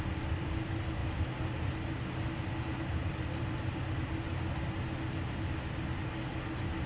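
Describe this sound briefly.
Steady cabin noise of a jet airliner taxiing slowly: the engines' idle hum over a low rolling rumble, with a steady mid-pitched tone running through it.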